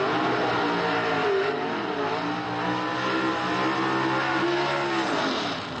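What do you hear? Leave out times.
Drag-racing gasser engines running loud at the starting line, revving up and down as the cars come to the line.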